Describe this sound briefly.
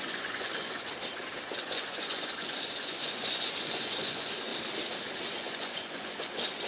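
Locomotive-hauled passenger coaches rolling along the station track, wheels clattering over the rails with a steady high-pitched squeal.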